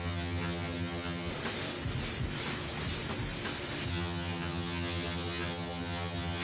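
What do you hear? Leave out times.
Airbrush spraying paint onto a T-shirt: a steady hiss of air.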